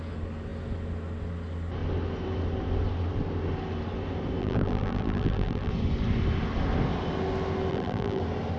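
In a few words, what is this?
skid steer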